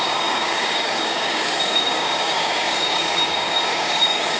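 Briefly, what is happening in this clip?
Airbus A300 twin-jet taxiing, its turbofan engines running at taxi power with a steady roar and a high, thin whine.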